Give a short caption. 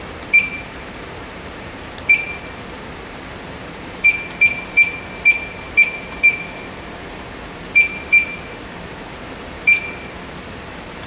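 Keypad beeps from an Autool LM706 refrigerant filling machine: a short, high-pitched beep with each button press while stepping through its menu, many times, sometimes in quick runs of several.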